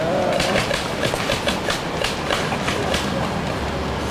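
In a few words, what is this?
model cannon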